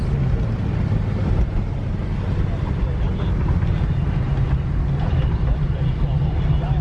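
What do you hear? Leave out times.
The V8 of a 1978 Mercury Cougar heard from inside the cabin, pulling the car hard through its automatic gear changes toward 60 mph.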